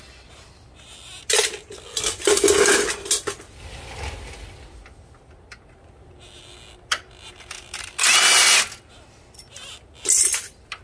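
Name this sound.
cordless drill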